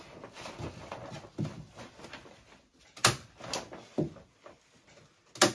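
Plastic bubble-wrap insulation sheet crinkling as it is handled overhead, with about six sharp clacks of a hand staple gun fixing it, two of them louder than the rest.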